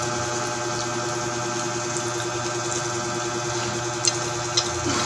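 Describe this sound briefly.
Eating sounds of someone eating fried chicken and bread by hand: irregular small clicks and smacks of chewing and fingers on a plate, over a steady hum.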